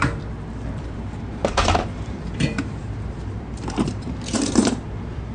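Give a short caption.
Handling noises as a computer mouse and a leather mouse pad are picked up off a silicone work mat: a series of short knocks, taps and brief scuffs.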